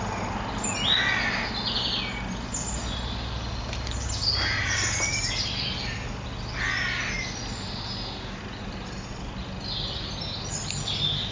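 A crow cawing: several harsh calls, each under a second, spaced irregularly a second or more apart over a low steady background hum.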